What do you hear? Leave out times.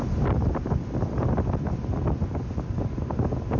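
Wind buffeting the microphone on a moving tow boat, over the steady drone of the boat's engine and the rush of its churning wake.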